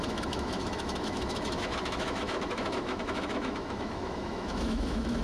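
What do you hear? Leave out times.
Automatic car wash machine working over the car, heard from inside the cabin: a loud, steady wash noise.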